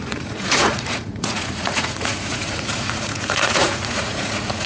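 Plastic bubble wrap crinkling and rustling as hands dig through it inside a cardboard box, with two louder crackles, one about a second in and a sharper one nearly four seconds in.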